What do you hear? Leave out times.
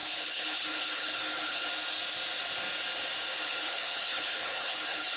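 Pratt & Whitney PW4000-series turbofans of an Airbus A330 idling with a steady whine over a drone.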